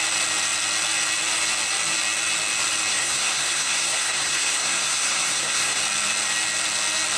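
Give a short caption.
Electric angle grinder with an abrasive cutoff wheel cutting through 3/16-inch steel, running steadily under load with the hiss of the wheel biting the metal.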